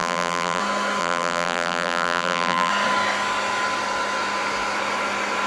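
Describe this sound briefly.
Handheld electric hair dryer running at one steady speed, an even rush of air with a constant hum, blowing on long hair.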